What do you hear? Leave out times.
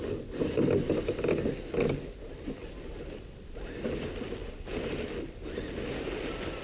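Redcat Gen8 RC crawler truck driving through dry leaf litter: its tyres rustle and crunch the leaves over a low steady rumble, with sharper crackles now and then.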